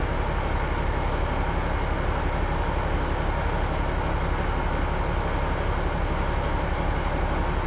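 Caterpillar C15 inline-six diesel engine running steadily at an even speed, with a fast, regular low pulse.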